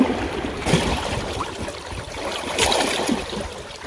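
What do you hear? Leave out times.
Water running in a stream, a continuous gurgle with small splashes.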